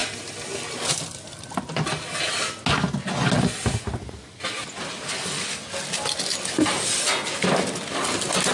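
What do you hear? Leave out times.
Handling noise: scattered knocks, clicks and rustles of plastic tubs and a plastic bowl being moved about and lettuce leaves being laid in.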